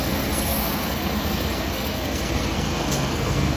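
Mercedes-Benz O405GN articulated city bus's diesel engine running steadily, with a low hum and road noise.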